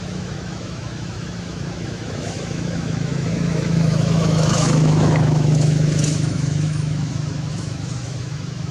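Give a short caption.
A motor vehicle going past.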